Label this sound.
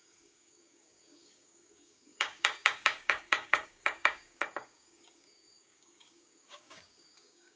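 trowel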